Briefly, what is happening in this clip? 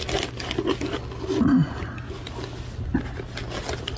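Plastic zip-top bags and seed packets crinkling and rustling as they are handled, in irregular bursts.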